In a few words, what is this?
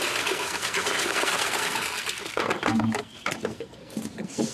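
pouring water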